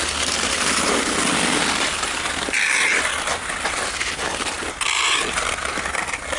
Olsztyn, Polska - Ice skating (3)
Ice skating from distance. Built-in mics Zoom H4n.